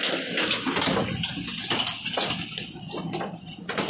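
Hail and heavy rain hitting an RV's roof, heard from inside: a steady hiss with many irregular sharp hits.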